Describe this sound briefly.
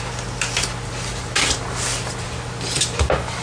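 Sizzix Big Shot die-cutting machine being cranked by hand to run a die and paper through its rollers: a run of irregular plastic clicks and knocks.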